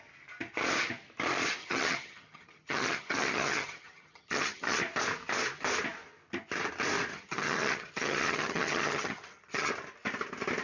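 Cordless impact driver turning a Malco drill-powered crimper along the edge of a galvanized steel duct pipe, hammering in a series of loud bursts with short pauses between them as the pipe end is crimped.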